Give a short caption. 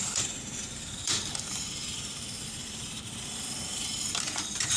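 Cassette changer mechanism of a Mitsubishi TX-L50 boombox cycling: a small belt-driven motor whirs through plastic gears in two spells, with sharp clicks and snaps as the cassette magazine and tray latch into place. The owner says the mechanism does not work reliably and needs fresh belts and regreasing.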